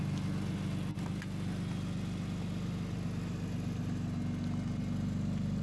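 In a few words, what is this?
car exhaust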